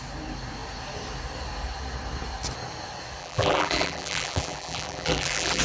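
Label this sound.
frying pan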